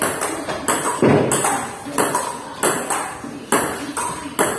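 Table tennis rally: the celluloid ball clicking off paddles and the tabletop in quick alternation, about two to three hits a second, each echoing in the bare room. One hit about a second in is louder and deeper than the rest.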